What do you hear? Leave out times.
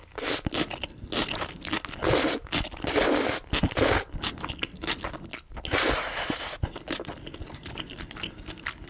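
Close-miked eating: jjajangmyeon noodles taken into the mouth and chewed, with crisp crunching bites of fried tangsuyuk pork.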